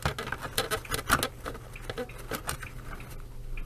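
Quick, irregular little plastic clicks and rattles as hands turn the knob and shift the exposed mechanism of a Panasonic RF-2400 portable radio; the clicking thins out about three seconds in.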